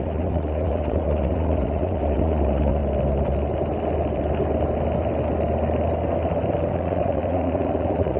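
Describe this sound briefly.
Small two-stroke moped engine running steadily on the road with a constant mid-pitched drone.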